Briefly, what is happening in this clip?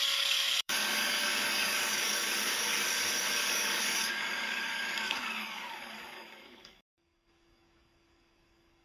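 Angle grinder running against a steel tube that is turning in a small metal lathe, grinding the tube's surface.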